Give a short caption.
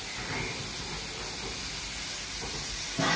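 Steam hissing steadily from a standing GWR 2800-class 2-8-0 steam locomotive.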